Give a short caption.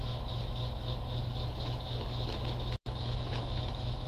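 Steady low hum with a few faint crunches of popcorn being chewed.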